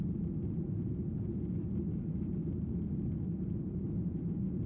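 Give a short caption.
Jet airliner cabin noise during the climb after takeoff: a loud, steady, low roar of the engines and rushing air, heard from inside the cabin by the window.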